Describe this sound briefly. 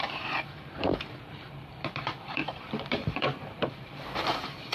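Plastic-and-foil snack wrappers crinkling and rustling as they are handled and cut open with scissors: short crackly spells with a number of sharp clicks and snips.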